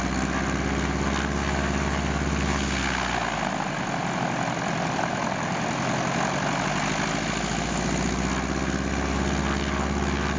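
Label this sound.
aircraft engine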